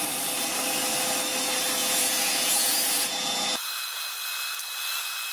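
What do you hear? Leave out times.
Parkside PWDA 20-Li A2 cordless wet/dry vacuum running, its motor whine mixed with the gritty hiss of damp sand and small stones being sucked up the nozzle.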